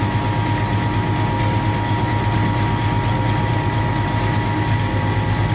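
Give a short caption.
Hydraulic power unit of a 60-tonne tensile testing machine running steadily while it loads a steel test specimen: a constant motor-and-pump hum with a steady higher whine.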